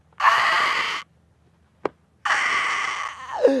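A man laughing hard: two long, breathy, wheezing laughs with a falling voiced tail near the end.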